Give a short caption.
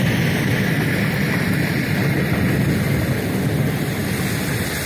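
Steady hiss of heavy rain on a wet street, with wind on the microphone.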